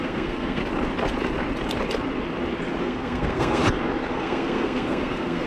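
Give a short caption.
Mountain bike rolling over rough singletrack: a steady rumble of tyres on dirt and stones with the bike's frame and chain rattling, and scattered small knocks.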